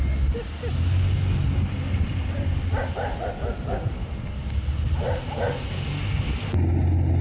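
Low wind rumble on the microphone, with a dog giving short barks twice, about two and a half and four and a half seconds in.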